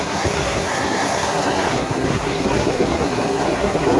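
Ocean surf breaking on the rocks below, mixed with wind rumbling on the microphone.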